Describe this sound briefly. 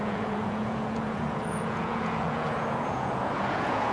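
Steady noise of freeway traffic and idling emergency vehicles, with a faint steady hum running through it.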